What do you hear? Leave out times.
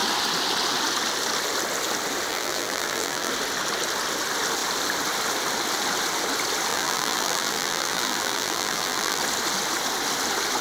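Small river's current flowing steadily over a shallow stretch, a continuous rushing and rippling of water.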